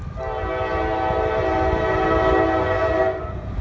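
Norfolk Southern diesel locomotive's air horn sounding one long, steady blast of about three seconds, several notes sounding together as a chord.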